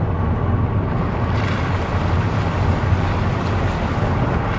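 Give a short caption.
A car driving through shallow floodwater over a road: a steady hiss of water sprayed up by the tyres over a low engine and road hum.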